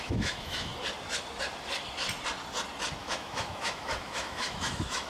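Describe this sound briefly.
Southern Railway Battle of Britain class Light Pacific 34067 Tangmere, a three-cylinder 4-6-2 steam locomotive, pulling away gently with its train.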